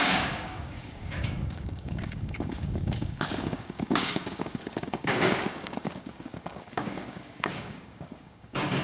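A sudden loud bang, then racehorses galloping on grass with an irregular run of hoofbeats.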